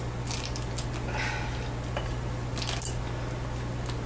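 Wooden spoon scraping the inside of a glass mixing bowl in several short, light strokes as thick pie filling is poured out, over a steady low hum.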